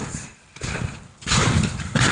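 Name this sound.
footsteps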